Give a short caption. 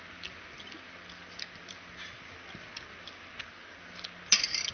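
Eating rice and curry by hand from stainless steel plates: scattered small clicks and taps of fingers and bangles against the plates, with soft squishy mixing and chewing.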